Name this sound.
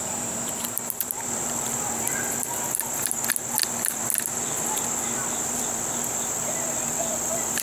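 revolver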